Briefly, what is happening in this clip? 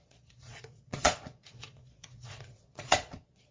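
Tarot cards being dealt one by one onto a desk.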